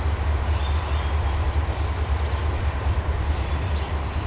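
EL class diesel-electric locomotives running light engine, a steady low rumble as they pull away.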